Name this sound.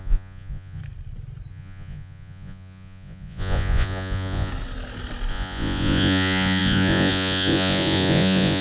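dirt bike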